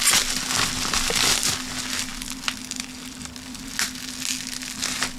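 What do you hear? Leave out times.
Plastic bubble wrap crinkling and rustling as it is pulled off a bottle by hand: soft scattered crackles with a few sharper snaps.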